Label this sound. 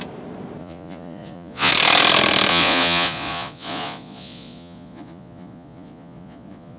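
impact wrench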